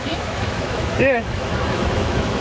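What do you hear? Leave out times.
Ocean surf breaking and washing up the beach, with wind rushing on the microphone.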